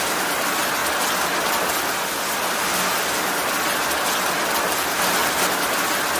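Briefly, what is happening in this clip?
Steady rain falling: an even hiss dotted with a fine patter of individual drops, unchanging in level.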